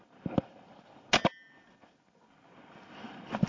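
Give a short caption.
Handling noise from an angler casting a rod and reel in an aluminum jon boat: rustling.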